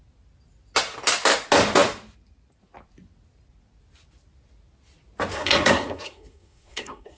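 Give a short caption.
Hand brushing aluminium drilling chips off a drill press table, the chips rattling and clinking down onto the metal base in several separate bursts.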